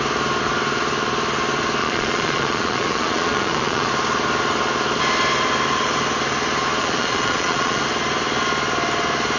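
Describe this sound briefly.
Flight-line machinery running: a steady engine rumble under several high, steady whining tones, typical of aircraft ground support equipment.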